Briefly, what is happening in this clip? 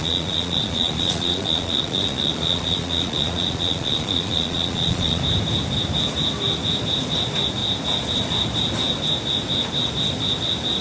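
A cricket chirping in a fast, even, pulsed trill on one high pitch.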